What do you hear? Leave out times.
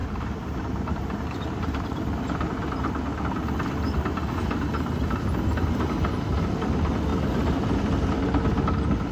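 Komatsu D51PXi crawler dozer's diesel engine running steadily as it pushes dirt.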